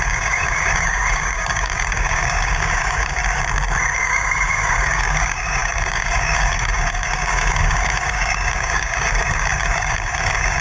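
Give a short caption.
Onboard sound of an RC car driving over rough grass: steady, loud motor and drivetrain noise mixed with rumble from the ground.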